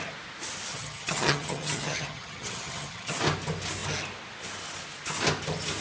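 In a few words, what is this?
packaging machine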